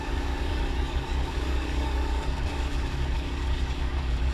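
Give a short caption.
Go-kart engine running steadily as the kart laps the track, over a heavy low rumble.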